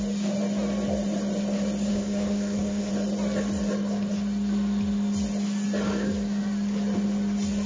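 Loud, steady machine drone, most likely an engine, with a strong constant hum that never changes pitch.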